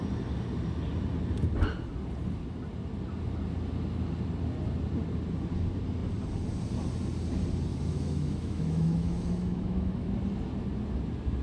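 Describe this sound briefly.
Nankai Koya Line electric train heard from inside the front car as it gathers speed: a steady rumble of wheels on track with occasional rail-joint clicks.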